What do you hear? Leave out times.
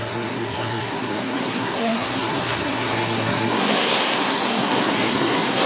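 SEPTA Silverliner IV electric multiple-unit train approaching and running past, a steady electric hum with a hissing rush of wheel and rail noise that grows louder as it nears.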